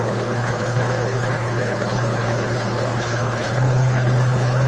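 Countertop blender motor running steadily, blending a quinoa and chia-seed batter. About four seconds in, as the speed dial is turned up, the motor gets louder and slightly higher.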